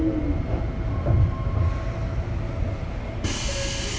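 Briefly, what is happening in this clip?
A Sotetsu 8000 series train's Hitachi GTO-VVVF inverter and traction motors whine steadily downward in pitch as the train slows.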